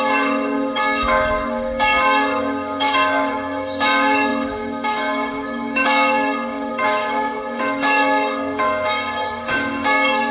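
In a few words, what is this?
church bell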